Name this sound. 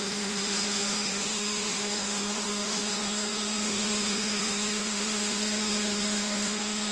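orbital sander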